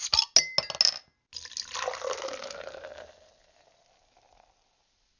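A few sharp clicks and a clink, then beer poured into a glass, the pitch of the pour rising as the glass fills before it fades out.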